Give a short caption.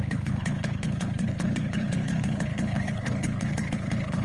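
Yamaha RX115's two-stroke single-cylinder engine idling steadily, smoking from the exhaust.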